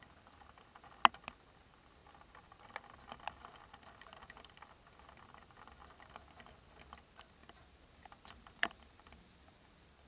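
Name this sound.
raindrops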